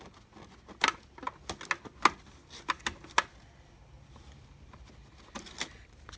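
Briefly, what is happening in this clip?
Hands unplugging and handling an HDMI cable: scattered clicks and light knocks of the plug and cable.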